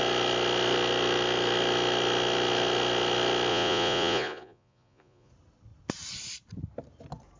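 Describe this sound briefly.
Parkside PKA 20-Li A1 20 V cordless compressor running steadily under load as it inflates a car tyre.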